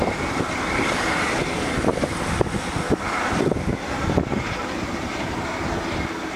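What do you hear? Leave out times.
Steady aircraft turbine noise on an airport apron, a continuous whine with a couple of held tones.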